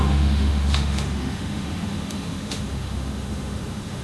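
A low, steady rumble that fades away over the first second and a half, with a few faint light clicks and taps.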